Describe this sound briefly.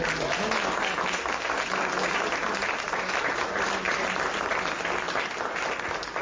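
Audience applauding.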